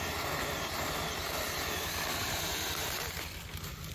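Engine idling steadily under a wide hiss; the hiss thins out about three seconds in, and a few faint sharp cracks follow near the end.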